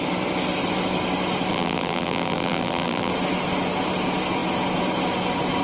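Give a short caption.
Homemade band sawmill cutting a teak log into boards: the band saw blade runs steadily through the wood under power, a continuous dense whine and hiss.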